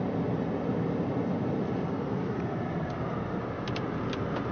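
Steady engine and road noise heard from inside a car driving slowly with the windows up, with a few faint clicks about three and a half seconds in.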